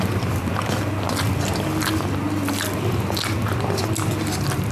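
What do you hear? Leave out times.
Close-up eating sounds of a person chewing mouthfuls of rice and curry, with many short wet mouth clicks and smacks. A steady low hum runs underneath.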